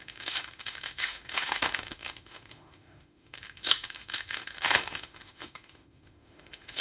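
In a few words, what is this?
card pack wrapper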